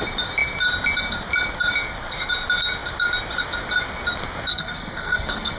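A small bell on a dog's collar ringing irregularly, two or three strikes a second, as the dog moves.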